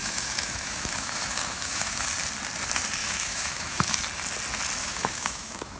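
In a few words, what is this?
sizzling steak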